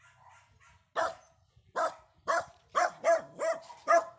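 A dog barking repeatedly: about seven sharp barks, starting about a second in and coming faster toward the end.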